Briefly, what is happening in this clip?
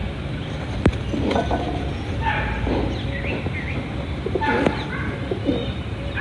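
Rock pigeons cooing, with small birds chirping. Several sharp knocks are the loudest sounds.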